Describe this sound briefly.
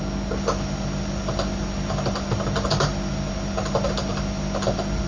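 Typing on a computer keyboard.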